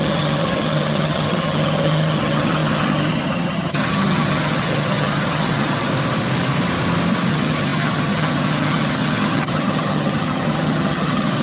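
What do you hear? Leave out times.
Kubota tractor's diesel engine running steadily while pulling a rotary tiller through flooded paddy mud.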